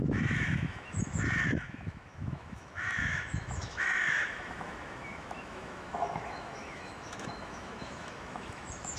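A crow cawing four times, harsh calls in two pairs about a second apart. A loud low rumble runs under the first two calls.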